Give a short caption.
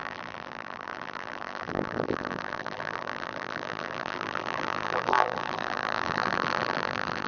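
Heavy diesel truck tractors driving away one after another.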